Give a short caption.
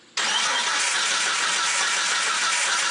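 Turbocharged Jeep 4.0 inline-six being cranked over on the starter with the valve cover off.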